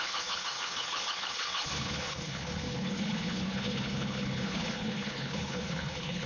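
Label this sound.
car engine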